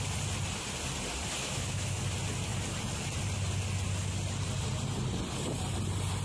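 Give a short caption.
Bumboat ferry's engine running with a steady low hum, under wind buffeting the microphone and water rushing past the hull.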